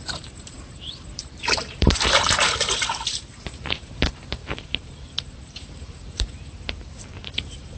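A sharp snap and a burst of splashing about one and a half seconds in as a hooked small fish is pulled from the pond water on a fishing rod, followed by a few separate sharp clicks and taps.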